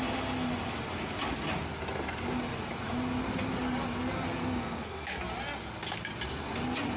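Rear-loader garbage truck standing and running with a steady low hum, while a plastic wheeled cart is tipped and knocked against the hopper and yard waste is dumped in: a few sharp knocks, two close together about one and a half seconds in, then one a little after five seconds and one at about seven.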